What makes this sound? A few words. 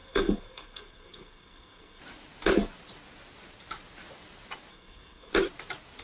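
clicks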